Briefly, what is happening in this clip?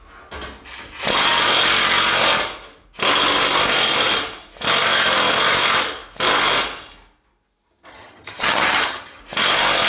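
Magnum air-powered planishing hammer running on a sheet-steel repair panel.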